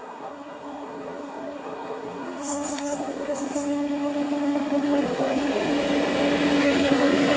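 PKP EU07 electric locomotive hauling a passenger train approaches and draws alongside, growing steadily louder. It gives a steady humming tone over the rumble of the running gear, with two brief high hisses about three and four seconds in.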